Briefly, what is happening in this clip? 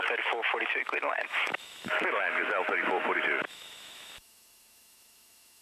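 Aviation radio chatter heard through the aircraft's intercom.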